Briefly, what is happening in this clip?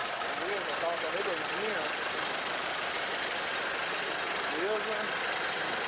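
Mitsubishi Pajero Full's 3.2-litre four-cylinder turbodiesel engine running steadily at idle, heard close up in the open engine bay. It runs well just after its intake and EGR system has been decarbonized.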